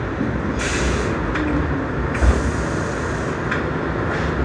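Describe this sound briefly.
Inside an R62A subway car running on the track: a steady low rumble of wheels on rail.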